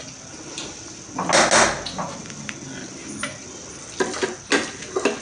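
Stainless-steel utensils clinking and scraping as a spoon works thick coconut burfi mixture out of a steel bowl onto a greased steel plate. There is one louder clatter about one and a half seconds in, then a few short taps and clinks near the end.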